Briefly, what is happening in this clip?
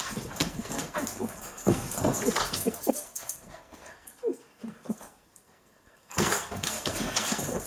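A collie and a Belgian Tervuren puppy playing: paws scrabbling and knocking on the floor and rug.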